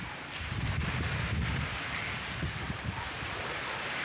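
Wind buffeting the microphone: uneven low rumbling gusts over a steady hiss, strongest about a second in.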